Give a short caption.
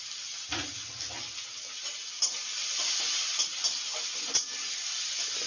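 Sliced onions sizzling in hot mustard oil in a metal kadai, a steady frying hiss. A flat metal spatula stirs them, scraping and clicking irregularly against the pan, with a couple of duller knocks.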